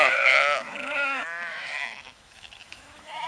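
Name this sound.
sheep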